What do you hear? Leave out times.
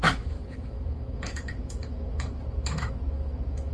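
Scattered light clicks and taps of a screwdriver tip against an aluminium transmission-cooler thermostat housing as the ball and valve are pressed down into its bore.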